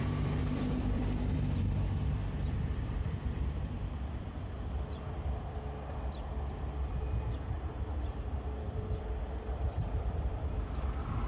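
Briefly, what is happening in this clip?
Jet airliner engines on the runway.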